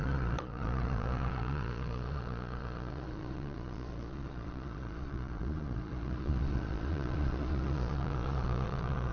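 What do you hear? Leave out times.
Turbocharged diesel engine of a Doosan 255LC-V track excavator idling steadily at a constant pitch, heard up close with the engine compartment open.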